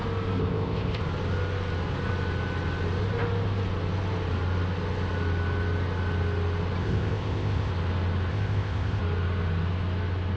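Caterpillar 330 hydraulic excavator running steadily: a deep engine drone with higher whining tones that shift in pitch.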